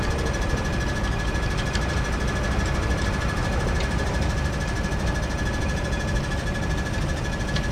Binckhorst, The Hague, The Netherlands - walking
to painting cars !? Sennheiser mic, zoom